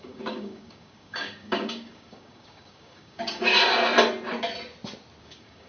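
Metal knocks and a louder scraping clatter as a flathead V8 engine block, crankshaft still in it, is tipped over onto its end on a stand: a few short knocks early, then about a second of clattering around three and a half seconds in.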